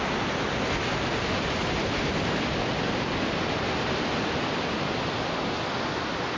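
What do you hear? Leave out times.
Ocean surf breaking and washing up the sand, rising and falling in slow swells as each wave comes in. Wind buffets the microphone.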